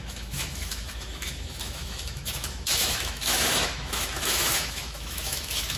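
Plastic bag rustling and crinkling in a few short bursts as a small bagged part is handled, over a faint steady low hum.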